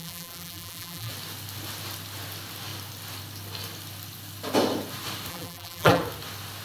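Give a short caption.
Diced onion and garlic sizzling steadily in a stainless-steel electric skillet, over a steady low hum.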